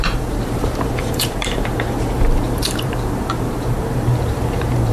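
A soft knock, then faint scattered clicks and small mouth sounds as a tobacco pipe is handled and raised to be smoked, over a low steady hum.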